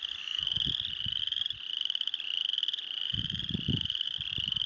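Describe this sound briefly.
A dense chorus of frogs trilling in the marsh.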